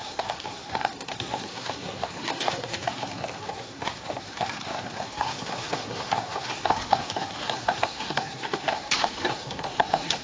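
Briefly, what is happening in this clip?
Horse hooves clip-clopping, a steady run of quick, sharp strikes.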